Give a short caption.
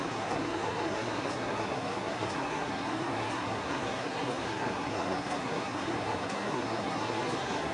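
Steady rumble of a running vehicle engine with a low hum, unchanging throughout.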